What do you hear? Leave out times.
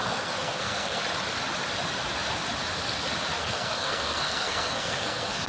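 Shallow water running and trickling down a flight of stone steps in small cascades, a steady hiss.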